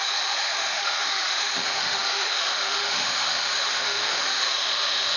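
Electric hammer drill, wired directly with its switch bypassed, running steadily and boring into a wooden block: a loud grinding rush with a steady motor whine.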